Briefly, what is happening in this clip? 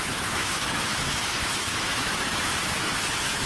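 Fiber laser tube-cutting machine cutting a metal tube: a steady, loud hiss of gas rushing from the cutting head as the laser cuts, with a few short crackles scattered through it.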